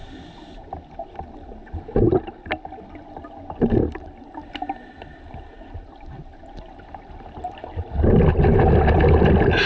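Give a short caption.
Scuba diver breathing through a regulator underwater.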